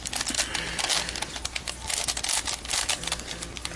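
Plastic V-Cube 7x7x7 puzzle cube being turned by hand: irregular clicks and clatters of its layers turning, with a few sharper ones about a second in and again between two and three and a half seconds.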